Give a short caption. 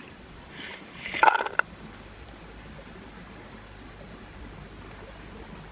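Steady high-pitched buzzing of forest insects.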